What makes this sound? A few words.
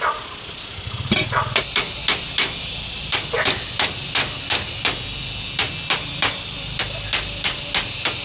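machete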